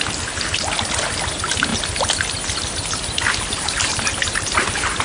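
Small splashes and trickling of water as a plastic basket is swished through shallow muddy pond water and drained, in short irregular splashes.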